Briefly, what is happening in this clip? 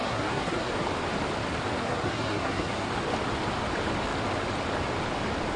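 A small river flowing, a steady, even rush of water with no breaks.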